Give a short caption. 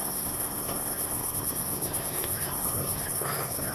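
Crickets trilling: a continuous, rapidly pulsing high-pitched chorus.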